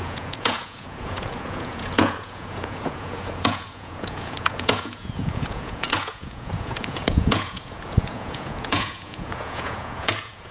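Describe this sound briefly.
A two-handed machete of pattern-welded high-carbon steel chopping into a standing tree trunk during a chop test of the blade.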